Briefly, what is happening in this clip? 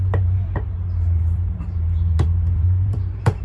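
Prandi hatchet chopping a wooden board laid on a log stump.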